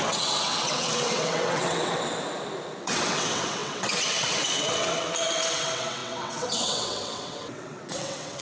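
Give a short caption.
A badminton rally in a sports hall: sharp racket strikes on the shuttlecock and players' footfalls on the court, echoing in the hall. Voices call out throughout.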